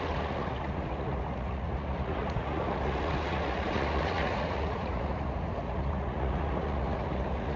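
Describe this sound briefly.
Small Caspian Sea waves washing over boulders and a flat rock shelf at the water's edge.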